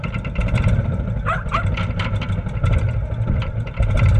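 A Ural Gobi sidecar motorcycle's air-cooled flat-twin engine idling with a steady rumble, growing louder near the end.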